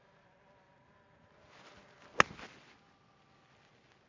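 A golf shot with a 56-degree wedge on a three-quarter swing: a short swish of the club building up, then one sharp click as the clubface strikes the ball, about two and a half seconds in.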